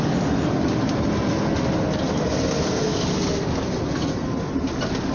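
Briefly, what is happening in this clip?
Scania N94UD double-decker bus's diesel engine and drivetrain heard from inside the lower deck while riding: a steady drone with some rattling from the body.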